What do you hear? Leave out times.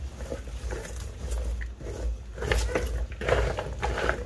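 Hands tossing raw potato sticks with spices in a plastic bowl.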